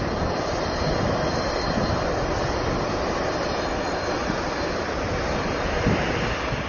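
Airbus A350-900 jet airliner's Rolls-Royce Trent XWB turbofan engines running loud as the aircraft rolls along the runway: a steady jet roar with a deep rumble underneath, fading out at the very end.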